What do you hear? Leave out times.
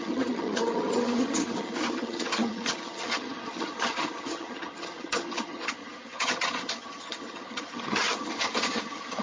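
Steel parts of a rifle shooting rest being handled and fitted together on a table: irregular metal clicks and knocks.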